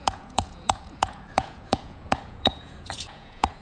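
Stone pestle pounding green cardamom pods in a stone mortar: sharp, even knocks about three a second, with the rhythm faltering briefly about three seconds in.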